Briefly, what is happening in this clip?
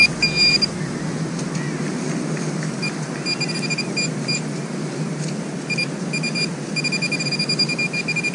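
Handheld metal-detecting pinpointer probe beeping.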